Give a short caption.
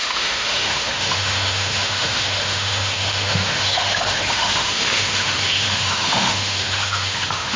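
Water running down a fountain of wet stones.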